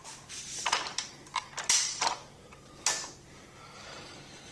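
M60 machine gun's rear sight assembly being worked by hand: a series of sharp metal clicks and clacks as the sight leaf is moved and latched. The loudest snaps come about two and three seconds in.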